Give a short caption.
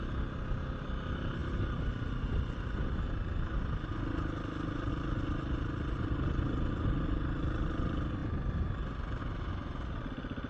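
KTM 350 EXC-F single-cylinder four-stroke dirt bike engine running under way, the revs rising and falling with the throttle.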